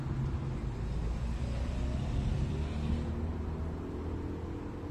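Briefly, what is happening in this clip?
A low, steady engine hum from a motor running somewhere near.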